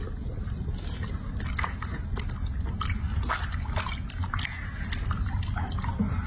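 Water sloshing and splashing in a sink as hands wash and rub a baby monkey's wet fur: scattered small splashes, drips and wet squelches over a steady low rumble.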